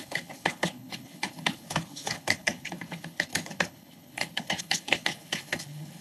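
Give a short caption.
Metal spoon knocking and scraping against a metal frying pan while stirring diced ham and onions, in quick irregular clicks with a couple of short pauses.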